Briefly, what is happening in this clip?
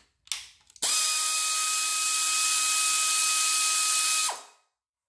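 Power ratchet running on a transmission housing bolt, loosening it.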